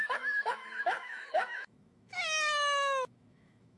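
A cat gives one loud, long meow of about a second, falling slightly in pitch, around halfway through. Before it comes a run of short rising cries, about two or three a second.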